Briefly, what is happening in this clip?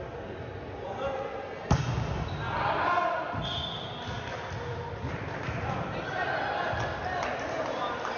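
Volleyballs thumping on a hardwood gym floor.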